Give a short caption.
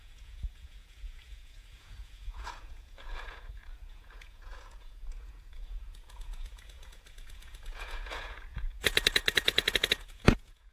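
Paintball marker firing.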